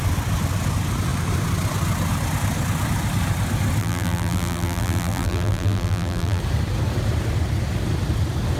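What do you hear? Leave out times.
Boeing B-29 Superfortress radial piston engines running steadily as the bomber taxis past, a loud, even low-pitched engine sound with spinning propellers.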